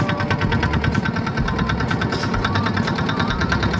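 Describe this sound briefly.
Small motor boat's engine running steadily while the boat is under way, an even, rapid chugging with no change in pace.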